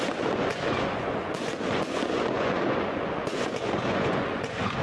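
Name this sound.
fireworks cake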